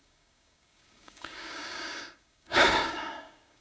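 A man breathing in softly, then letting out a short, louder sigh.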